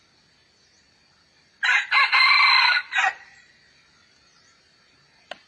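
Rooster crowing once, a loud harsh call lasting about a second and a half, over a steady high insect drone. A brief sharp click follows about two seconds later.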